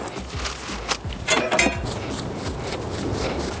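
Footsteps on grass and the rustle and knock of coaxial cables being handled.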